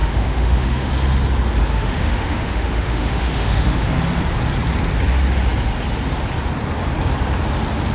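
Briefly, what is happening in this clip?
Steady outdoor background noise: an even hiss over a low rumble that swells and fades.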